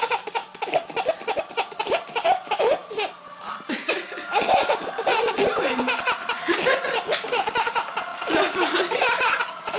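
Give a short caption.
A baby laughing hard in many short, repeated bursts.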